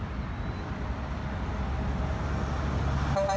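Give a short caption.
Heavy diesel trucks passing on a highway, their engines a steady low rumble.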